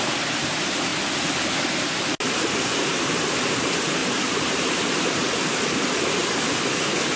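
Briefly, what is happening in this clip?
A stream rushing steadily.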